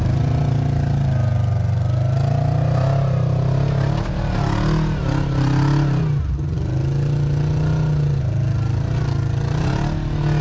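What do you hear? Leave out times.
Side-by-side UTV engine running hard, revving up and down again and again.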